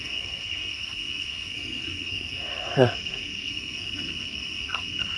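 Steady high-pitched chirring of night insects. About two and a half seconds in there is one brief vocal sound that falls in pitch, and a few faint clicks come near the end.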